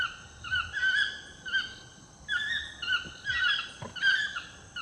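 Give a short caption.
Yellow-throated toucans calling.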